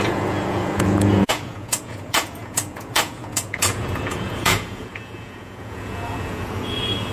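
Gas stove's push-and-turn auto-ignition knob clicking about eight times in quick, uneven succession as the igniter sparks to light a freshly cleaned burner, the last click the loudest. A steady low hum stops abruptly just before the clicks, and a faint steady hiss follows them.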